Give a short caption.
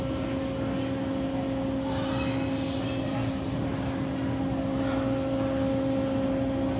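A steady low droning hum holding one pitch throughout, the even background drone of a large exhibition hall, with faint distant voices.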